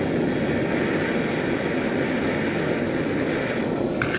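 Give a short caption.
Small butane gas torch hissing steadily as its flame heats a brass joint to flow the solder.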